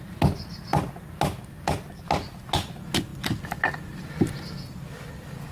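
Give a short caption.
A bushcraft knife being batoned through a piece of firewood with a wooden baton.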